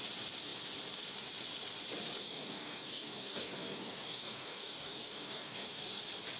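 Steady, loud high-pitched hiss that does not change.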